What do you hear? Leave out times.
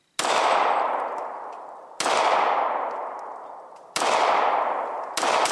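Custom Glock 43 9mm subcompact pistol firing.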